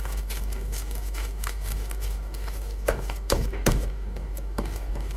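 Melted, sticky slime being kneaded and stretched by hand partway through re-activation: faint sticky clicks and pops, a few louder clicks a little past halfway.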